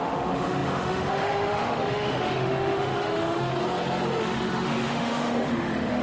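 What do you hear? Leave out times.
Several vintage modified race cars running hard around the track, their engines overlapping in pitch that climbs and drops as they accelerate and lift through the corners.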